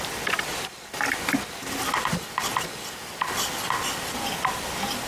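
Scattered light clicks and taps of small metal parts being handled as a throttle cable is fitted into a Bing carburettor slide and fed into the carburettor body. The sharpest click comes about two seconds in.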